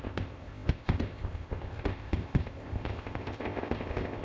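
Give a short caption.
Aerial fireworks shells bursting, with many irregular sharp bangs and crackles over a steady low rumble.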